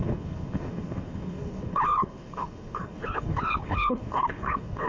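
A 40-day-old beagle puppy yipping: a quick run of short, high-pitched yelps, some dropping in pitch, starting about one and a half seconds in.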